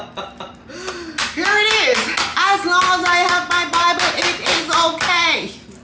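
A woman's voice singing a tune in long held notes, with hand claps keeping time at about three a second. The claps start about one and a half seconds in and stop shortly before the end.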